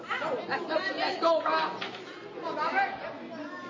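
People talking: several voices chattering in a large hall, none clear enough to make out.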